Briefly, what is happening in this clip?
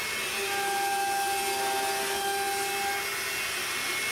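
CNC router cutting grooves in a wooden door panel: the spindle keeps up a steady high whine over the rasp of the bit in the board, with whines gliding up and down in pitch as the gantry moves.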